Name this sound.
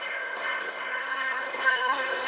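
train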